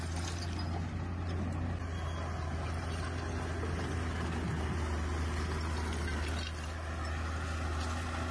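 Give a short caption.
Bulldozer's heavy diesel engine running steadily as it works, with a strong low drone; its level drops a little a few times.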